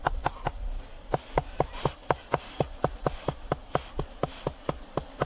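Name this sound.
beehive tapping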